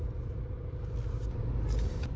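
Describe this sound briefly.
Mahindra Scorpio N heard from inside its cabin: a steady low rumble of engine and road, with a faint steady hum above it.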